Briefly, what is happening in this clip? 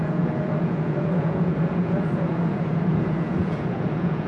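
A DART light rail train heard from inside the car while it runs: a steady low hum under a constant broad rumble of wheels on track.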